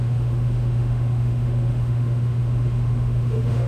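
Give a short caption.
Steady low mechanical hum with an even hiss over it, unchanging throughout: the background drone of a commercial kitchen.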